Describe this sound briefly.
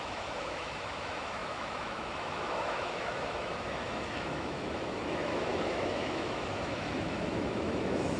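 Airbus A321's jet engines running at taxi power, a steady rushing noise that grows gradually louder.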